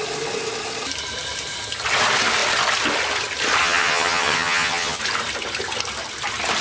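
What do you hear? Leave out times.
Water running and splashing.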